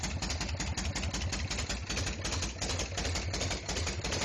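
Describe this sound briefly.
1979 Harley-Davidson Shovelhead V-twin engine idling loudly with a steady pulsing beat.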